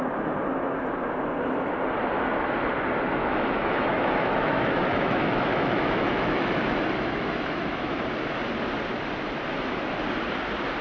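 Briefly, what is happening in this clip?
Jet noise from an Airbus A350-900's Rolls-Royce Trent XWB engines as the airliner passes.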